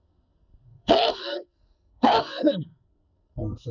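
A man coughing and clearing his throat: two harsh coughs about a second apart, then shorter throat-clearing sounds near the end.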